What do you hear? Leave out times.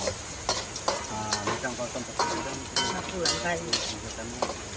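Metal spatula scraping and tapping irregularly against a wok, some strokes ringing briefly, over a steady sizzle of shallots, garlic and dried anchovies stir-frying in oil.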